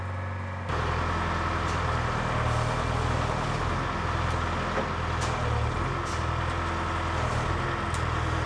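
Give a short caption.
Engine of a large US Army rough-terrain forklift running under work, steady and low.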